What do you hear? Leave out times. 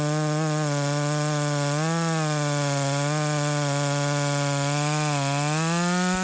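Chainsaw blipped up and down a couple of times.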